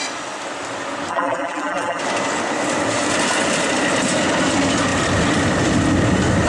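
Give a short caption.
Articulated city tram passing close by, its wheels rumbling along the rails.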